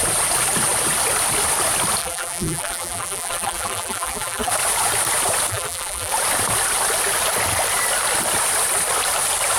種瓜坑溪, 埔里鎮成功里, Taiwan - Flow sound
Small streams, In the middle of a small stream, Flow sound
Zoom H2n MS+ XY+Spatial audio
Nantou County, Taiwan, 14 July, ~10:00